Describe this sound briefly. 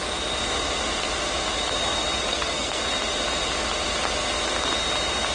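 Steam hissing steadily from a standing steam locomotive, with a thin, high, steady whistle-like tone running through the hiss and a few faint ticks.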